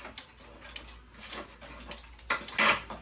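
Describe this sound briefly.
A few separate knocks and clunks from handling a wooden grandfather clock case and its open hood door.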